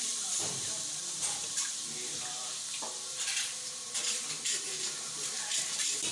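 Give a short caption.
Gujiya deep-frying in hot oil in a wok, a steady sizzle.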